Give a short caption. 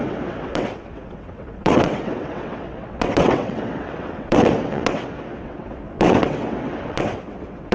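Brocade Crown 25-shot fireworks cake firing its shots straight up one after another.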